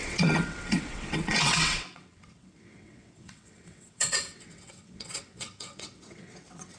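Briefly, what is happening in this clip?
Mostly near silence.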